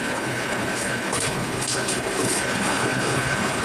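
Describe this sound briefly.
A 12-volt electric fan running with a steady motor hum and a thin steady whine. Several sharp knocks and clatters come from things being handled.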